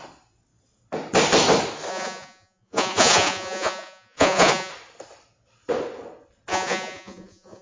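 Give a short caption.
Vinyl planks being laid and tapped into place on the floor: about a dozen irregular, sharp taps and knocks, each fading out briefly.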